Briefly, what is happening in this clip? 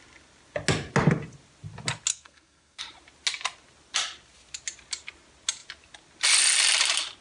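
Scattered clicks and clatter of steel sockets, adapters and wrenches being handled at a bench vise.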